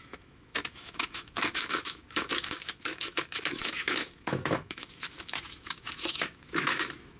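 Tin snips cutting through a hard plastic blister pack: a rapid run of sharp cracks and snaps that stops about seven seconds in.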